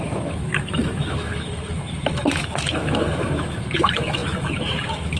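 Water sloshing, with a few short splashes and knocks scattered through, over a low steady rumble and a thin, steady high-pitched tone.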